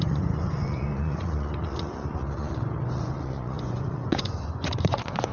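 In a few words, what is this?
car engine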